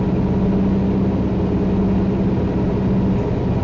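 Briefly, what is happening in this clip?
1994 TMC RTS transit bus's Detroit Diesel Series 50 diesel engine running at a steady, loud drone, with no change in pitch.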